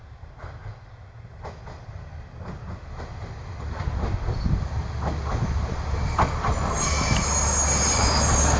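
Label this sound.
diesel train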